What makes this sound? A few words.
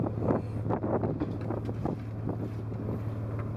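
boat engine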